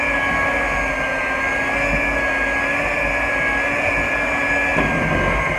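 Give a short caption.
Handheld electric kitchen mixer running at a steady speed with a whine, its beaters churning cookie dough.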